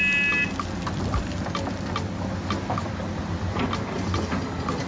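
Engine-like hum running steadily for a toy excavator digging sand, with light clicks about twice a second. A short high beep sounds just after the start and is the loudest thing.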